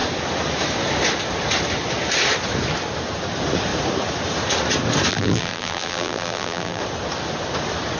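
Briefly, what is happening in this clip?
Typhoon wind blowing hard and steadily, swelling in gusts, with scattered sharp knocks and clatters throughout.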